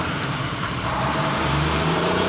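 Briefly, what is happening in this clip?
Semi truck's diesel engine pulling away and accelerating, its pitch climbing and dropping back several times as it works up through the gears.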